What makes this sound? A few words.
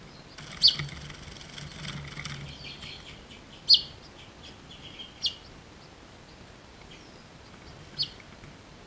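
finch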